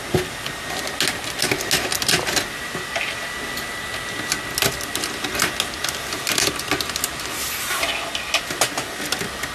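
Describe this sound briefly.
Lego Technic plastic pins and beams clicking as they are pressed together by hand.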